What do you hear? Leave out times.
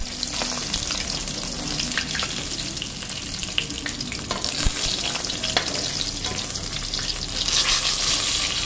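Fish steaks sizzling as they shallow-fry in hot oil in a metal kadai.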